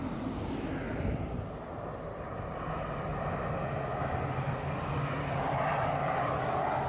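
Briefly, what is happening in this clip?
Single-engine firefighting floatplane scooping water from the river.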